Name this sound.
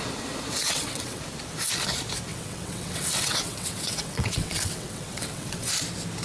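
trading cards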